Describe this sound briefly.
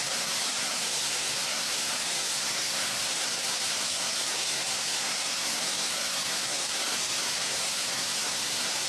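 Ohko-no-taki waterfall plunging down the rock face into its plunge pool: a steady, loud rush of falling and splashing water.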